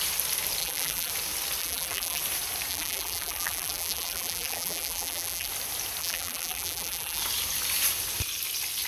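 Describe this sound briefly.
Salted tofu and lemongrass-chili cá sặc pieces frying in a pan of hot oil: a steady sizzle.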